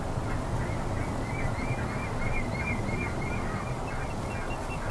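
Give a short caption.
Calls of wild waterbirds over a steady low rumble.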